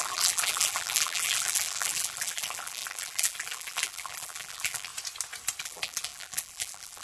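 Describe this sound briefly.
A raw egg frying in hot oil in a preheated stainless-steel frying pan.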